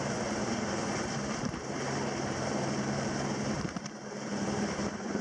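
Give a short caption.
Helicopter hovering overhead with a load slung on a long line.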